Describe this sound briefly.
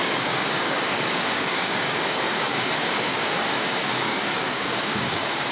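Steady rush of flowing water inside a cave.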